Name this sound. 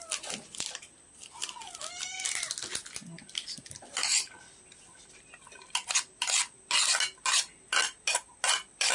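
cat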